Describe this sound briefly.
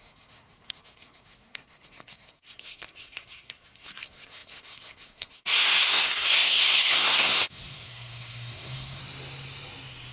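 A toothbrush scrubs the engine casing with scouring-powder cleanser in quick scratchy strokes.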